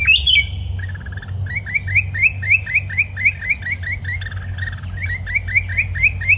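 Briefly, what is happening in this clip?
Bulbuls calling at a decoy trap cage: quick, scratchy chirping phrases.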